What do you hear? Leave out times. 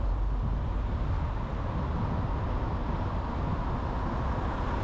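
Steady driving noise of a car on the road: an even rumble of engine and tyres at a constant level, with no sudden events.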